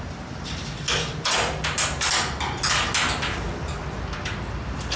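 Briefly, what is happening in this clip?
A portable folding shelving unit being unfolded and its shelves set in place.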